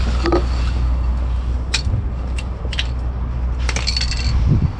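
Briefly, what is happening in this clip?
Aerosol can of aluminium zinc spray in use on bare steel around freshly drilled holes.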